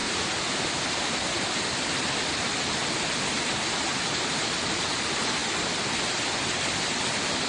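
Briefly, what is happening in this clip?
Waterfall pouring over rocks into a pool below: a loud, steady rushing roar of falling water.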